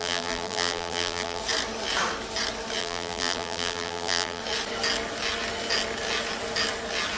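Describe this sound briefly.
Metal-turning lathe running and cutting a metal workpiece.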